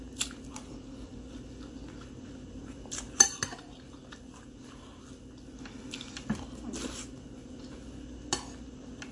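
Metal spoon clinking and scraping against a ceramic cereal bowl: a handful of short sharp clinks, the loudest about three seconds in, over a low steady hum.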